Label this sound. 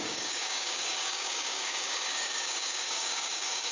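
table saw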